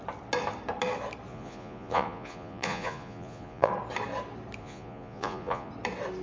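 Two spatulas tossing and scraping a pork salad with herbs around a white coated pan, with irregular clatters of utensil on pan and one sharp knock about three and a half seconds in.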